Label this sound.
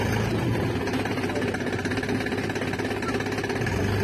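motor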